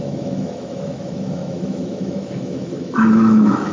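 Low steady background hum, with a short hummed voice sound about three seconds in.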